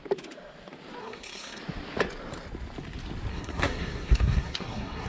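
Mountain bike setting off on a gravel trail: tyre and bike noise with sharp clicks, and a low rumble of wind on the bike-mounted camera's microphone that builds from about one and a half seconds in.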